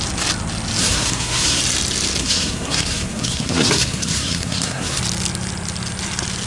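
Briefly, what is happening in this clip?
Foil-faced roof insulation crinkling and rustling as it is pressed and smoothed by hand along a metal roof edge, with scattered clicks and taps.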